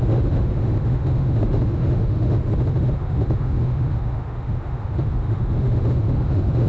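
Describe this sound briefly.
Steady low outdoor rumble.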